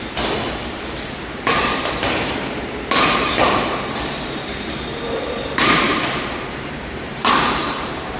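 Badminton racket strikes on shuttlecocks, about six sharp hits one to two seconds apart, each echoing in a large hall; the hit about five and a half seconds in is the loudest.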